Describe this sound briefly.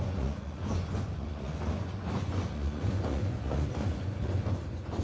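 Train running across a steel truss bridge, heard from an open carriage window: a steady low rumble with a dense, irregular clatter of wheels and carriages on the rails.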